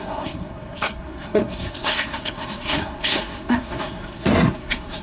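Irregular knocks and clicks of objects being handled, with one much louder, heavier thump about four and a half seconds in.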